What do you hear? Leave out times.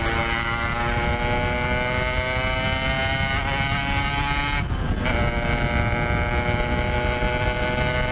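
Yamaha RX-King 135cc single-cylinder two-stroke engine pulling under load.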